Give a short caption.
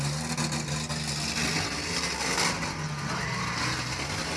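1997 Ford Ranger demolition-derby truck's engine running, heard from inside the cab, its pitch stepping up and down as the throttle changes.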